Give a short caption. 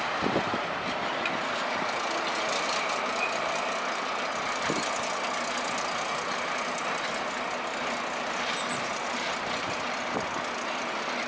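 Class 218 diesel-hydraulic locomotive running as it slowly hauls a rake of wagons away: a steady even engine and running noise with a faint high whine, broken by three short sharp clicks.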